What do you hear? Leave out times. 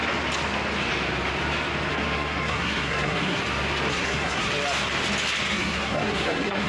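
Tracked demolition excavator's diesel engine running steadily while its hydraulic jaw breaks into a pile of brick and concrete rubble.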